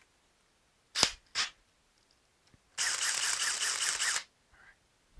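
Cordless drill: two sharp clicks, then the motor spins freely with no load for about a second and a half, a steady whine that stops abruptly. It is a test run on a freshly fitted battery.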